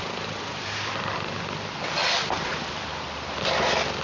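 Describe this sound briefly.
British Shorthair cat purring steadily.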